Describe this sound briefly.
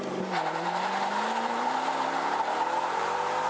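Corvette V8 revving hard in a burnout.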